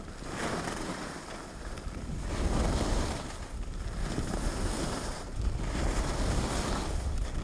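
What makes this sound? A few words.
skiing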